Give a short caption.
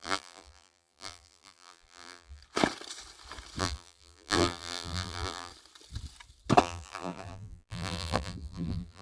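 Dry dead branches and brush being pulled loose and snapped by hand: scattered sharp cracks and crackling of dry wood.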